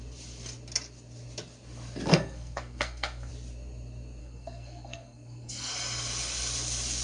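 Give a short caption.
A utensil knocks and scrapes against a frying pan.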